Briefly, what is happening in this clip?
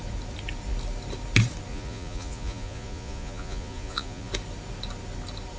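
Mouth sounds of someone chewing food, made up of small wet ticks.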